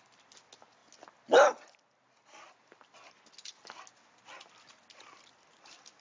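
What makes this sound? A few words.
dog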